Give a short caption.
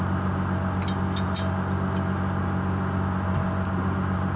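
An engine idling steadily.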